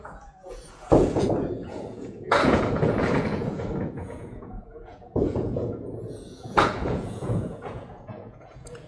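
Candlepin bowling alley: four sudden heavy knocks, each trailing off in a rumble that lasts a second or more, from balls, pins and pinsetter machinery on the lanes.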